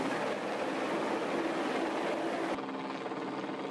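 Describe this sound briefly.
Helicopter hovering overhead with a steady turbine and rotor drone.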